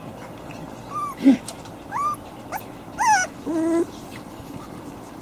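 Young Havanese puppies whimpering and yipping: a handful of short, high, rising-and-falling cries over about three seconds, one louder and sharper about a second in, and a longer, lower whine near the end.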